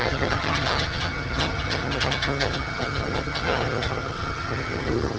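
Train running slowly along the rails: a steady low rumble with a run of light clicks from the wheels on the track.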